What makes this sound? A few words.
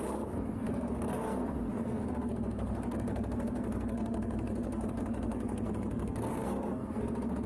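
ATV engine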